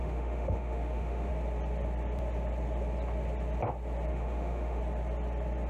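A kitchen knife cutting a pumpkin knocks against a wooden cutting board: a faint knock about half a second in, then a louder one about three and a half seconds in. A steady low hum runs underneath.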